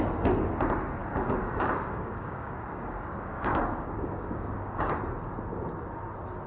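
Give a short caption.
A steady low hum.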